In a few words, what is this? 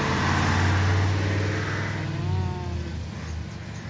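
vehicle engine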